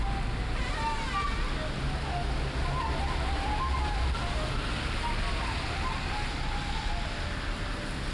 Washington DC, E St NW, Flutist
USA, Virginia, Washington DC, Flutist, Coltrane, My favorite things, Door, Road traffic, Binaural
DC, USA, 16 November 2011